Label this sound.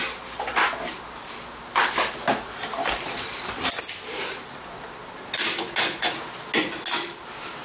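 intercooler sprayer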